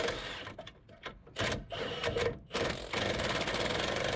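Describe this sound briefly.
A power tool runs in two bursts.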